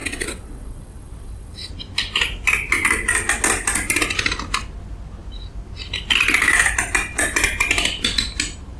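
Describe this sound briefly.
Fingertips and nails strumming across the teeth of a peach-wood comb, giving runs of rapid ticking. There are about five runs with short pauses between them. The early runs sweep up and down in pitch, and the later ones are longer, quicker trains of even ticks.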